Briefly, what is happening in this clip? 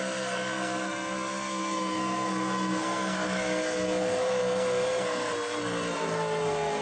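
Pulling tractor's engine at full throttle under load while dragging the pulling sled.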